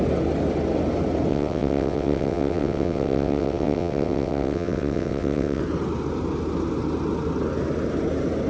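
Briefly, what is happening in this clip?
New Holland 3630 tractor engine running steadily under load while driving a PTO straw reaper that chops and blows straw, the engine running without a turbocharger.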